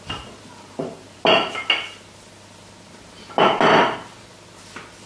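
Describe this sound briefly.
Wooden rolling pin knocking and clacking against a hard worktop while tortilla dough is rolled out.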